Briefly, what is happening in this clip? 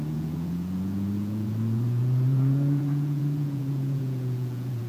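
Motorcycle-with-sidecar engine running in the distance, its pitch climbing steadily as it accelerates.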